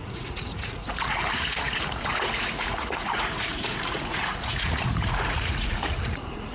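Footsteps wading through shallow water and wet marsh grass: irregular sloshing, splashing steps.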